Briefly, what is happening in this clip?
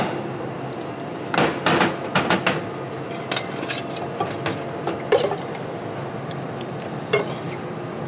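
A salad chopper's metal blade knocking and scraping against a stainless steel mixing bowl as chopped greens are worked, in short clusters of sharp clanks.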